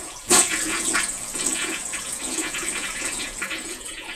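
Toilet being flushed: a sudden rush of water about half a second in, then steady rushing as water drains the bowl.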